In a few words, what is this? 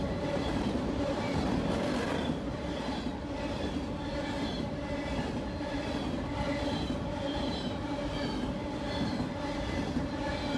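freight train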